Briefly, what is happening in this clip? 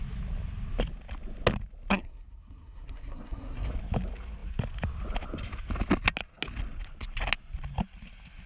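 Sea water splashing and churning over a parasailer dragged through the water behind a tow boat, heard as rapid crackling splashes.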